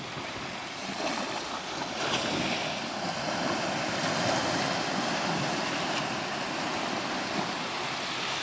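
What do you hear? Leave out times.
Sea waves washing onto the shore.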